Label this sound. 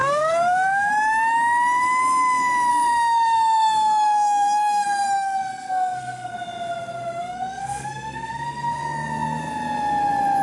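fire truck siren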